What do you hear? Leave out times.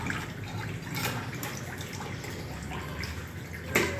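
Chain-link mesh wiring machine being worked by hand: irregular metallic clicks and taps of wire being fed and handled, over a low steady hum.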